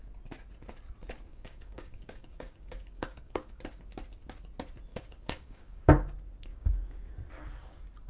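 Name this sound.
playing cards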